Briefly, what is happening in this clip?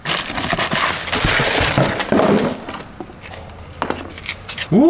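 Cardboard box flaps and plastic bubble wrap crinkling and rustling as a new starter motor is unpacked by hand.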